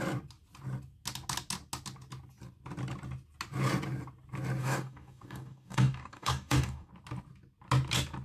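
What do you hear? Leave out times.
Hands unwrapping and handling plastic toy packaging: a quick, uneven run of clicks, taps and crinkles.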